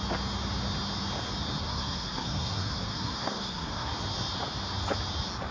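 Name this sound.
insects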